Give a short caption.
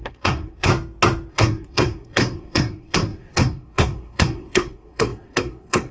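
Hammer blows on a steel bolt, driving a stuck strut-to-knuckle bolt out of the steering knuckle.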